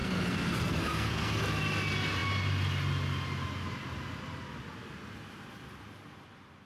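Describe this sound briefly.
Playback of a surround recording of road traffic.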